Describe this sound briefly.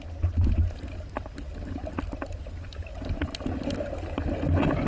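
Muffled underwater water movement heard through a submerged camera's waterproof housing while snorkeling: a low, uneven rumble and sloshing, with many scattered sharp clicks and knocks.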